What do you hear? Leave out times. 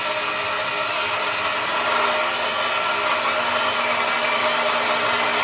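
Abrasive chop saw cutting through a steel leaf spring, its cutoff wheel grinding steadily without a break.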